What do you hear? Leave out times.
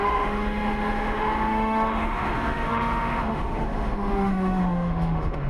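Peugeot 106 rally car's engine at full throttle, heard from inside the cabin. The revs climb steadily and fall sharply at each gear change.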